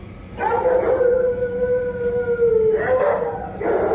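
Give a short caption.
Many kennelled dogs barking and howling at once: sharp barks overlap with long, wavering howls, and the din dips only briefly now and then.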